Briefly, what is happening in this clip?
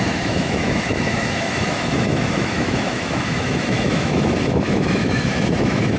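Container freight train passing close by, hauled by a Class 186 (Bombardier TRAXX) electric locomotive.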